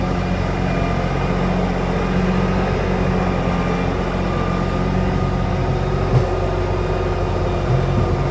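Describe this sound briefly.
LS XR3135 compact tractor's diesel engine running steadily while the front loader grades dirt.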